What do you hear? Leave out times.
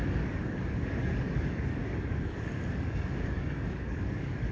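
Subway train moving slowly through a rail yard: a steady low rumble.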